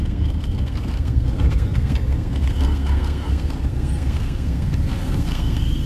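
Moving bus heard from inside the passenger cabin: a steady low engine and road rumble.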